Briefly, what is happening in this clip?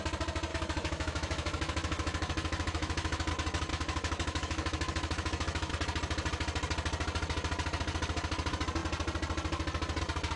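Engine running steadily with a rapid clattering beat.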